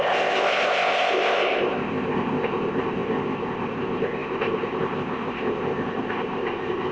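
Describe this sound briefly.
C58 steam locomotive train running, heard from an open coach window: the steady rumble and clickety-clack of the coach wheels over rail joints.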